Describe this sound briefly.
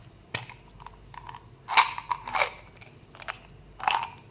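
Plastic candy containers handled close up: sharp clicks of lids and casings and short rattles of hard candy pieces shifting and tipping out, in irregular clusters.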